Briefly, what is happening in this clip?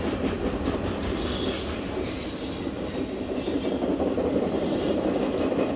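Cars of a Union Pacific mixed freight train rolling by on curved track: a steady rumble and clatter of steel wheels on rail.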